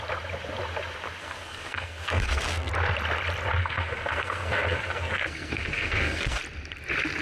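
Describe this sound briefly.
Whitewater rapids rushing around a kayak, with waves and spray repeatedly slapping against the bow close to the microphone.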